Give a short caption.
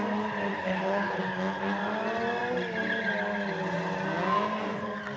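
Two BMW 3 Series drift cars sliding in tyre smoke. Their engines rev hard, the pitch rising and falling with the throttle, over continuous tyre squeal.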